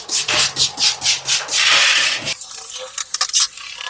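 Quick hissing strokes, several a second, of water being sprayed into the gap around a newly built block partition to moisten it before mounting foam goes in. After about two and a half seconds the spraying stops, leaving a few light clicks and knocks.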